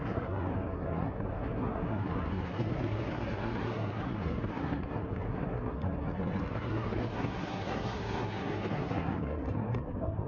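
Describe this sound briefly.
Steady, loud rush of airflow over the microphone of a camera mounted on an aircraft in flight.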